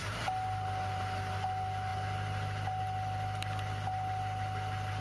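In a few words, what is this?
diesel engine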